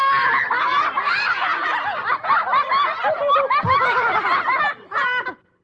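A group of children laughing together, many voices overlapping at once. The laughter cuts off abruptly near the end.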